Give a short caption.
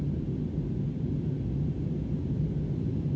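Jet airliner cabin noise in flight: a steady, loud, low rumble of the engines and the airflow, heard inside the cabin.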